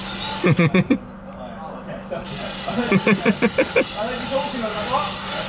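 Indistinct voices in short bursts over a steady low hum, which stops suddenly at the end.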